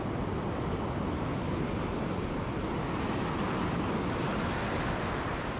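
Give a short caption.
Ocean surf breaking and washing across a rocky reef shelf: a steady loud wash of white water that swells louder several times as waves break.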